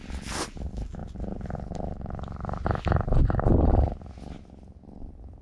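Ragdoll kitten purring close by in a steady rapid rumble, loudest for a moment about three and a half seconds in and then fading.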